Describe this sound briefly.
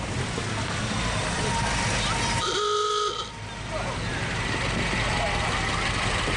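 Parade cars rolling slowly past with engines running, amid steady crowd chatter.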